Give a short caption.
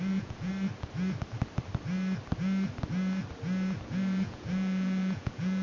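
iPhone vibration motor buzzing each time a finger taps and holds the screen while a custom vibration pattern is recorded.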